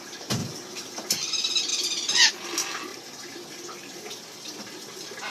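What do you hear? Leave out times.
Parrots calling at intervals with short squawks.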